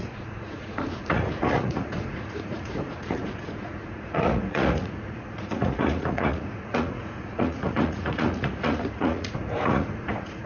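Silicone spatula stirring a thick cocoa and condensed milk mixture in a stainless steel pan, knocking and scraping against the pan about two or three times a second. The two loudest knocks come about four and four and a half seconds in.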